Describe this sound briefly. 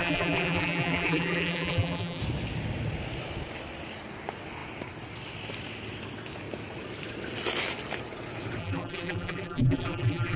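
Water trickling and dripping into a sinkhole cavity, fed by a garden hose.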